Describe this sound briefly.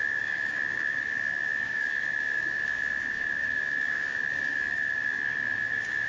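A chorus of cicadas drones at one steady high pitch, over the hiss of rain falling on leaves and wet paving with scattered raindrop ticks.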